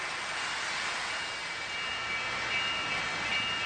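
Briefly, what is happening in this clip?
O-gauge model trains running on three-rail track: a steady rushing noise of wheels and motors.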